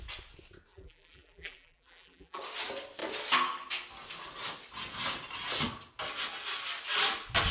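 Steel drywall trowel scraping and spreading joint compound across the wall and off the hawk, in repeated uneven strokes. It is faint at first and louder from about two and a half seconds in.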